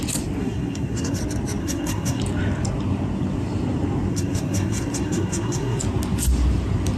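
Scratch card coating being scraped off with a handheld scratching tool: faint, quick scratchy strokes in short runs, with a soft low thump about six and a half seconds in.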